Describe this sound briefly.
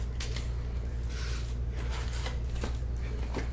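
A cardboard trading-card box being opened by hand: scattered rustles, scrapes and light taps of the cardboard lid and foil packs.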